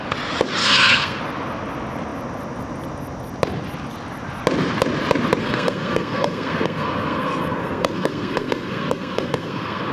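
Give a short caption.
Hand-made skyrockets going off in a fireworks display: a continuous rushing, crackling noise broken by many sharp bangs of bursting shells.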